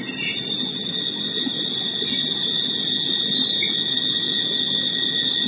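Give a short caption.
Steady high-pitched shrill tones.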